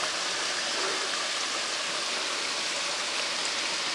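Shallow mountain creek running steadily, water splashing down a small rocky cascade.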